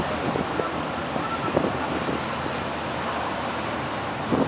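Wind buffeting the microphone, a steady rushing noise with small irregular gusts.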